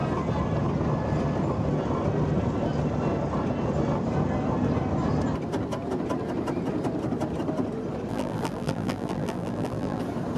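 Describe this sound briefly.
Steady, dense mechanical running noise with voices mixed in.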